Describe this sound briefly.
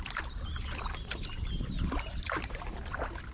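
Kayak paddle strokes.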